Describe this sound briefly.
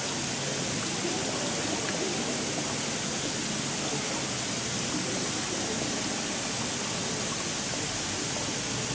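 Steady hiss of a sprinkler system's water jets spraying and falling: an even rushing noise.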